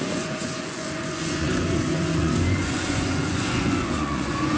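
Engine of a small Kubota paddy-field machine running under load through deep mud, a steady drone whose pitch wanders slightly.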